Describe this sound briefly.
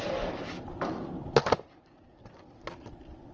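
Skateboard wheels rolling over concrete, broken by a dozen or so sharp clacks of the board popping and landing tricks.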